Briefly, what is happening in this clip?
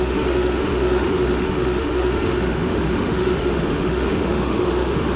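Fishing boat's engine running hard under way, a loud steady drone with one strong held tone, on a test run of a newly fitted gearbox.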